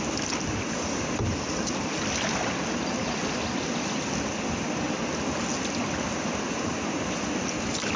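Steady wash of water and wind as a canoe moves on a lake, with one sharp knock about one and a half seconds in and a few lighter knocks and scrapes near the end.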